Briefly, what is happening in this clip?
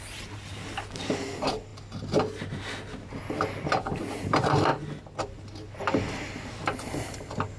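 Scattered light clicks, rubs and scrapes of metal parts being handled by hand, with a faint low steady hum underneath.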